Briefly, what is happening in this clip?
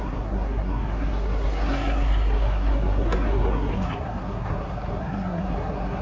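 Mercedes Actros tractor unit's diesel engine idling steadily as a low hum, with a few short clicks and knocks.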